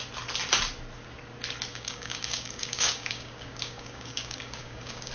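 Crisp crunching of a chocolate-coated KitKat wafer being bitten and chewed close to the microphone, mixed with the crackle of its plastic wrapper: a run of irregular sharp crackles.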